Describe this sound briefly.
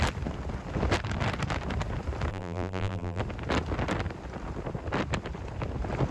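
Tropical-storm wind, sustained around 55–60 mph and gusting to about 70 mph, buffeting the microphone in a loud, heavy rumble that swells and eases with each gust. Heavy surf breaks on the beach underneath.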